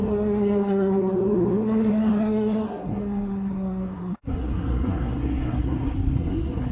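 An engine idling with a steady hum that lifts a little and settles. After an abrupt cut about four and a half seconds in, a motorcycle is heard under way, its engine running under a rush of wind noise.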